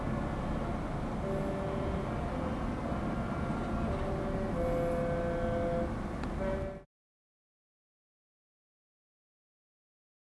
Daejeon, South Korea - Endless tune heard from the 14th floor
Man in a public park playing endlessly the same tune with his sax. Recorded from the 14th floor of Interciti Hotel, Daejeon, South Korea
Recorded with Zoom H2N.